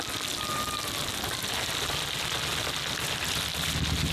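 Marinated quail pieces deep-frying in a kadai of hot oil: a steady, crackling sizzle. A few low thumps come near the end.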